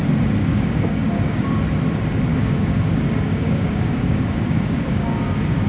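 Steady low noise inside an airliner cabin in flight: engine and airflow noise heard from a window seat, unchanging throughout.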